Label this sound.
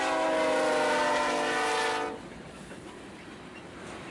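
freight train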